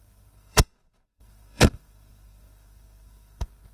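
Two sharp clicks about a second apart, the low hum briefly dropping out after the first, then a quick run of fainter clicks near the end: buttons and controls being worked on a USB sound card mixer.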